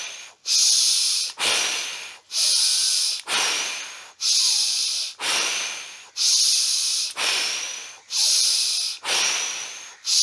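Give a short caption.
A man's forceful breathing exercise.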